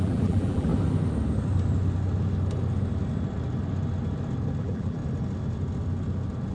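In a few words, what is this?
bus engine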